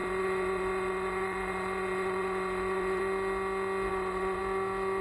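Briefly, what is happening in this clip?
Electric motor and propeller of an FPV flying wing running at a steady throttle: a constant whine held at one pitch, heard from the onboard camera with wind rush on its microphone.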